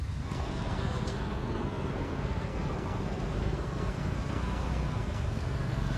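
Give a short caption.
City street ambience: a steady rumble of traffic and motorbikes with passers-by talking.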